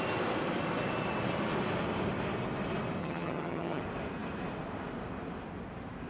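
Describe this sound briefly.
Boeing 747-400's four General Electric CF6-80C2 turbofans at takeoff thrust.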